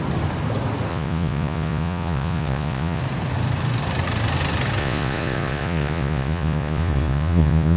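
Street traffic running past: a steady low engine rumble, with a rushing noise that swells and fades about halfway through as a vehicle goes by, and a louder engine near the end.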